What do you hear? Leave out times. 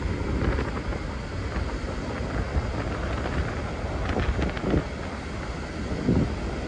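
Wind buffeting the microphone in gusts over the steady wash of surf breaking on a sandy shore.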